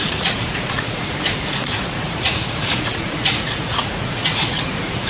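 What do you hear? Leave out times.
Small scissors snipping thin white paper in a string of short, faint snips, cutting a fringe along the edge of a paper leaf shape to make a feather.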